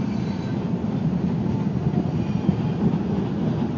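Steel wheels of open-top coal hopper cars rolling by on the rails in a steady rumble, with wind buffeting the microphone.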